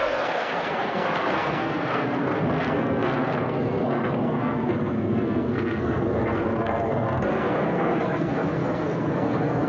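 US Air Force Thunderbirds F-16 Fighting Falcon jets running loud and steady as they fly the display, with a drop in pitch just after the start.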